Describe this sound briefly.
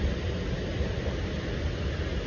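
Steady low rumble inside a moving Sydney Trains K set double-deck electric train, from the wheels on the rails and the running gear. It is loud, quite a bit louder than the other Sydney trains.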